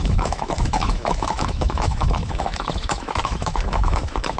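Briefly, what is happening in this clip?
Hooves of several horses walking on a tarmac lane.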